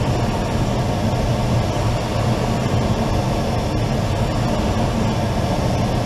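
Steady rush of air over a glider's canopy in gliding flight, heard from inside the cockpit, with a constant low drone underneath.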